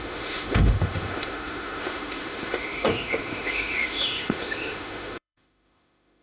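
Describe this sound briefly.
A car engine pulling away.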